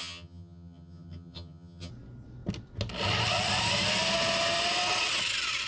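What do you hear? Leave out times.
Electric drill spinning a cutting bit into a wooden lure body, shaving the wood, in two runs.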